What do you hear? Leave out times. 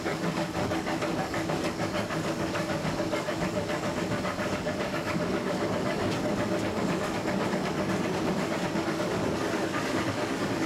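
Narrow-gauge steam locomotive running under way, heard from inside its cab: a steady hiss of steam with rattling, and a fast, even beat.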